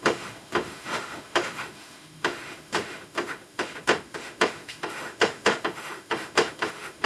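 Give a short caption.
Chalk writing on a blackboard.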